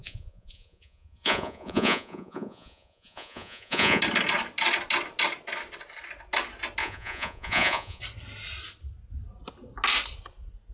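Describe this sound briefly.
Irregular metallic clicks and clinks of keys and a foil impression tool being handled and worked into a euro lock cylinder clamped in a bench vise.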